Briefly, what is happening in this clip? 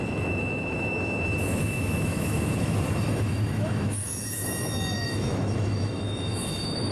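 Double-stack container train's well cars rolling past close by: a steady rumble of wheels on rail.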